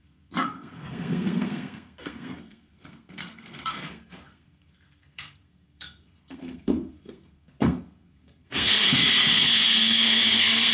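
Clinks, knocks and a pouring sound as cashew nuts and water go into a small bullet-style blender cup and it is fitted onto its base. About eight and a half seconds in, the blender motor starts suddenly and runs at a steady whirr with a constant low hum, grinding the cashews and water into cashew milk.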